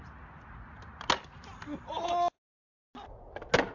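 Skateboard deck slammed against concrete, two sharp cracks about two and a half seconds apart, with a sudden half-second dropout to silence between them.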